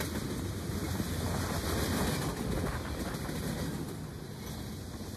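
Freight cars of a Norfolk Southern train rolling past at speed close by: a loud, steady rumble of steel wheels on rail with a rapid rattling clatter, easing a little near the end.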